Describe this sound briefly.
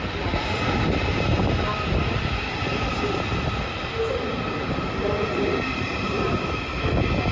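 ICE 4 (DB class 412) high-speed electric train rolling past along the platform track.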